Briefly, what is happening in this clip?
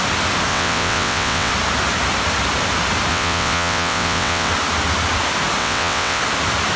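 Waterfall: the steady rush of falling water, an even hiss that does not change.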